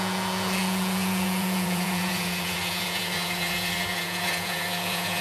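Ferrex mini bench grinder's motor running at full speed, turning a grinding point in its flexible-shaft handpiece against a slab of slate. It gives a steady motor hum with a gritty grinding hiss over it, which grows stronger about half a second in.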